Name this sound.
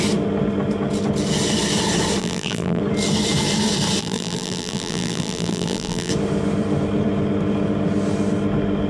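bench grinder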